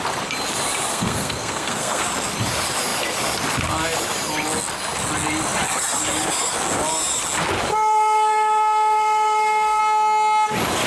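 One long blast of a horn used as a sailing race signal: a steady pitched tone of nearly three seconds that starts abruptly about seven and a half seconds in and cuts off suddenly. Before it, wind and water noise.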